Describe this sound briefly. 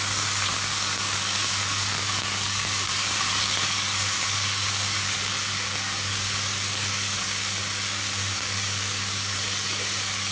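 Chicken pieces sizzling steadily in a hot frying pan over medium-high heat as they brown, stirred and turned with a silicone spatula.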